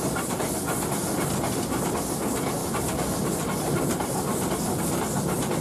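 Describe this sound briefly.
Bundaberg Fowler 0-6-2T steam locomotive running, heard from its cab as a steady noise of the working engine and wheels on the rails.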